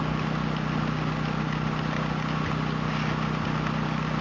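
A steady low mechanical hum, with a few faint crunching ticks as an ice screw is twisted by hand into a hole in lake ice.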